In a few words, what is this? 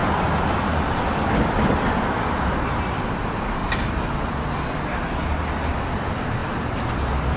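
traffic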